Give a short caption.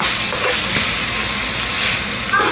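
Ground turkey sizzling steadily in a frying pan as it is stirred, with a few sharp clicks of the utensil against the pan.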